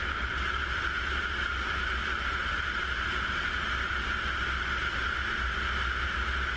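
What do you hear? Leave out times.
TP 100 turboprop engine and propeller of an RV-10 running steadily in cruise flight, heard from a wing-mounted camera: a steady high turbine whine over a low rumble of propeller and wind noise.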